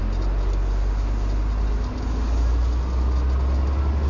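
Scania R450 truck's straight-six diesel and road noise heard inside the cab while driving on the motorway: a steady low drone that strengthens slightly about halfway through, with a faint whine slowly rising in pitch near the end.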